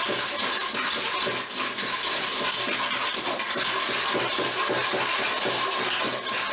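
Hand whisk stirring a thick mix of cocoa, cornstarch, sugar and eggs in the nonstick inner bowl of a Moulinex Cookeo multicooker: a quick, continuous run of scraping and tapping strokes against the bowl.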